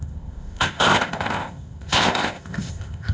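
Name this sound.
metal hardware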